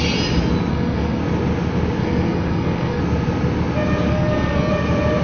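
Diesel engine of a KiHa 40 series railcar running in a steady rumble, heard from inside the car. There is a brief high squeal right at the start, and a steady whine with overtones comes in about four seconds in.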